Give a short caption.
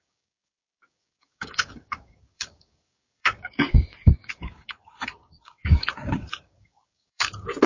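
Wet, close-miked eating sounds: fingers squishing rice into fish gravy, plus chewing and lip-smacking, in irregular short bursts with brief silences between.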